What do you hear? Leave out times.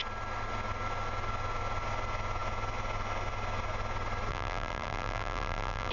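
Gazelle helicopter's turbine and rotors running steadily, heard from inside the cabin: a deep constant rumble with a few steady high whining tones. Five short bursts of hiss break in, spaced irregularly.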